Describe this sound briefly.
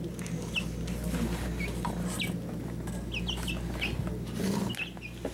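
Several young, half-feathered chicks peeping: many short, high, falling cheeps scattered throughout, over a low steady hum.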